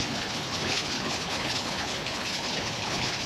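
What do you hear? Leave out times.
Power looms running together in a weaving shed: a dense, steady mechanical clatter of many fast-beating looms that holds at one level throughout.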